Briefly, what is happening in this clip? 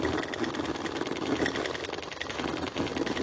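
Mercer model traction engine running steadily, its crankshaft, flywheel and valve gear making a fast, even mechanical clatter.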